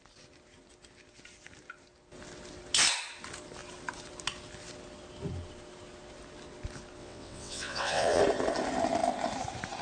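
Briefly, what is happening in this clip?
Canned Welch's white grape soda poured into a glass.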